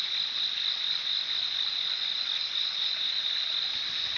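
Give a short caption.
Night insects, crickets by the sound of it, chirping in a steady high-pitched trill that carries on without a break.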